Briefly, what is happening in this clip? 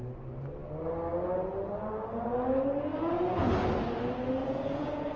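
Nissan GT-R R35's twin-turbo V6 accelerating, its engine note rising steadily as it comes closer.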